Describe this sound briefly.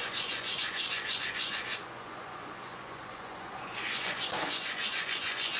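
A hand-forged nata (Japanese brush knife) being sharpened on a whetstone: rhythmic scraping strokes of the steel across the stone.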